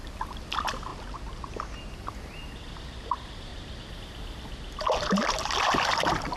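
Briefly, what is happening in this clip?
A hooked snakehead thrashing at the surface beside a kayak.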